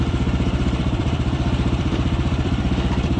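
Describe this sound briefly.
The 14 hp gas engine of a Woodland Mills HM126 portable sawmill running steadily, not cutting.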